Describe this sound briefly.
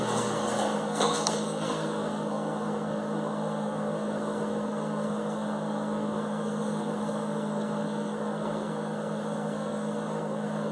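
Steady low mechanical hum with a constant pitch, and a few faint brief sounds over it.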